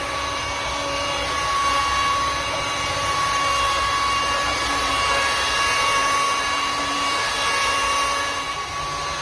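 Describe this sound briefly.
Corded electric hand power planer cutting a spruce oar shaft down to eight sides.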